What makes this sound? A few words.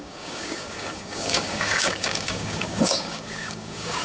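air rifle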